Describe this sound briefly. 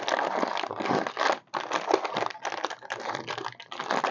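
Crinkly plastic snack packet being handled and torn open by hand.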